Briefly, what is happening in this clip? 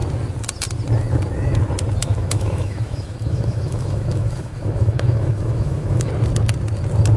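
Wood campfire crackling, with frequent sharp irregular pops over a low steady rumble. Birds call in the background, with faint crickets.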